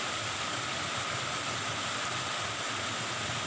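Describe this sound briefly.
A small waterfall in flood pouring into a swollen, muddy stream: a loud, steady rush of white water that does not change.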